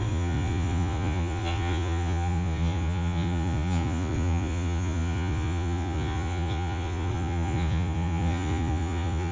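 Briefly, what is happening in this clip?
Komatsu PC75UU mini excavator's diesel engine running steadily under work, with a thin steady whine over its low hum.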